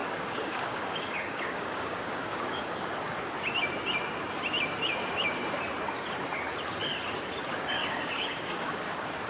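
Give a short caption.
Steady rush of flowing stream water.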